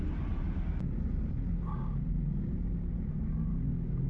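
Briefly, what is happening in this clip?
Steady low rumble of passing road traffic, with scattered light metallic clicks and scrapes of hand work on a bicycle hub.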